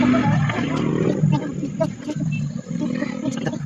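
A small child's hoarse, raspy voice vocalizing and babbling without clear words, in short pitched stretches that stop and start.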